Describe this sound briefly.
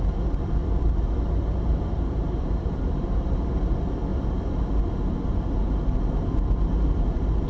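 Steady low rumble of a car on the move, engine and tyre noise heard from inside the cabin.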